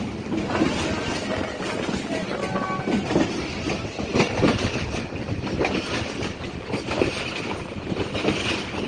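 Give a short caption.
Passenger train running, heard from aboard: a steady rumble of wheels on the rails with rail-joint clickety-clack throughout.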